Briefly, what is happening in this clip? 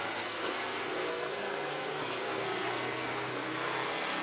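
Old Toyota 'buaya' dump truck's diesel engine running hard as the truck climbs a steep gravel slope with a full load of limestone. It grows louder as the truck comes closer.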